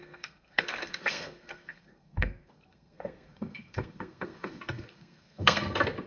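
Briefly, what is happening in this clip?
Pittsburgh hydraulic floor jack being pumped to lift a car.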